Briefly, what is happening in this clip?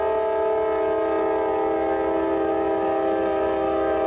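A diesel freight train's locomotives rumble past with a few clicks from the wheels.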